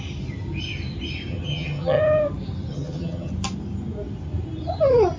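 Alexandrine parakeets calling: a quick run of soft, high chirps about a second in, then two loud short calls about three seconds apart, the second sliding down in pitch.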